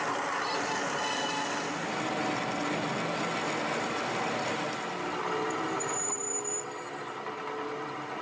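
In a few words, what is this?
lathe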